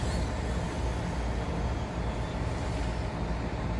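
Steady low rumble of road traffic, a vehicle engine running.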